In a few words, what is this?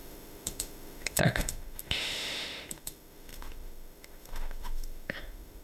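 computer mouse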